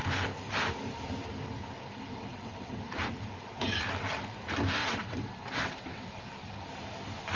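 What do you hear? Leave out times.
Spatula scraping and pressing a paratha on a tawa.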